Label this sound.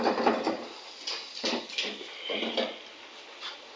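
deep fryer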